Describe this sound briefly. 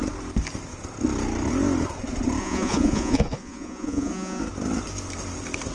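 KTM 300 two-stroke enduro motorcycle engine working hard off-road, its revs rising and falling constantly. The throttle is cut briefly many times, giving short dips between bursts of revving.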